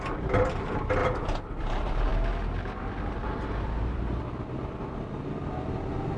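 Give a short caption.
A moving vehicle on the road: engine and road noise.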